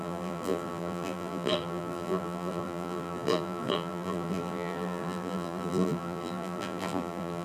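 Screwdriver working the handle screw out of a chrome bathtub faucet handle: a few sharp, separate metal clicks, the loudest about one and a half and three and a half seconds in, over a faint steady high-pitched hum.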